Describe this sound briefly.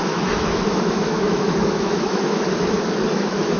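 A colony of honeybees buzzing in a steady, dense hum around their opened swarm trap.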